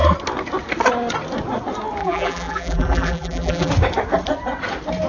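Chickens clucking and murmuring in a string of short, soft calls, with scattered clicks and knocks among them.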